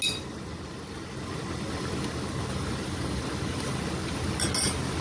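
A steady low hum with a few light clicks near the start and a brief clatter of a kitchen utensil about four and a half seconds in.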